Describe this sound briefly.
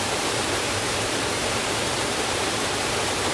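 Waterfall pouring down a rock gorge into a plunge pool.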